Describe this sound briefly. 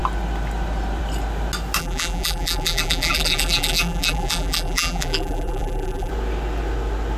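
A metal spoon clinking against a bowl as a thick sauce is stirred.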